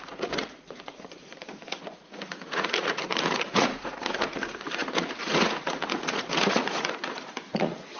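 Brown kraft paper wrapping being crinkled and torn off a cardboard mailing box, in uneven rustling bursts. Near the end, a short beep at one steady pitch, the loudest sound.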